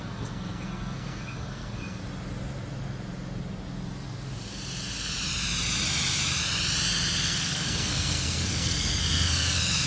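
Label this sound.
spray gun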